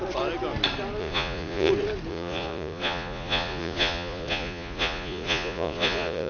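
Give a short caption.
People's voices talking.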